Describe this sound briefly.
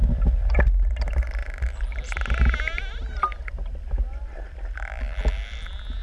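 Underwater sound of pantropical spotted dolphins whistling and clicking: gliding whistles that rise and fall come in clusters, with scattered sharp clicks, over a steady low rumble.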